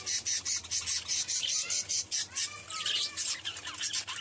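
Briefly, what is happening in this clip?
Budgerigars chattering: a fast twitter of rapid clicks and chirps in long runs, broken by short lulls.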